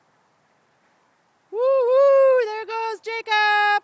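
A high-pitched cheering cry from a person's voice starting about two seconds in: one long held note that breaks into a few shorter calls and cuts off at the end.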